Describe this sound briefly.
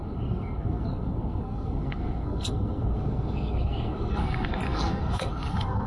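Wind buffeting the microphone, a steady low rumble, with a few small handling clicks.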